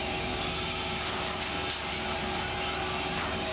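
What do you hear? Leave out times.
Fishing boat's engine running steadily at sea, a constant drone with a few fixed tones over a low rumble.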